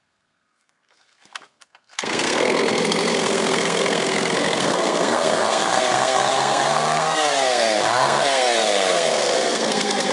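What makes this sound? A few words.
chainsaw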